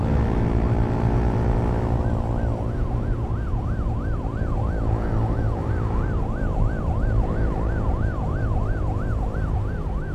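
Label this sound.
ambulance siren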